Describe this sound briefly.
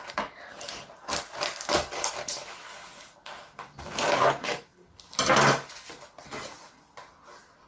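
Cardboard mailer being opened by hand and with a kitchen knife: tape peeled and slit, card flaps scraping and rustling, with a few sharp, louder rips and knocks.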